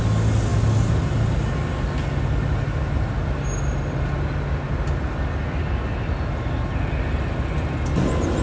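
Alstom diesel-electric locomotive engine running steadily with a low hum, during coupling onto a passenger train. A brief click about eight seconds in, after which the rumble shifts.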